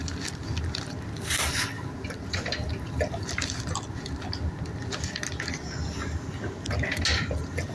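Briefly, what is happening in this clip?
Dog chewing a crunchy treat.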